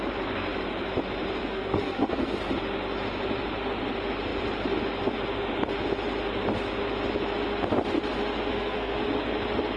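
Road vehicle driving, heard from inside the cabin: a steady engine and road noise with a steady hum, and a few sharp knocks.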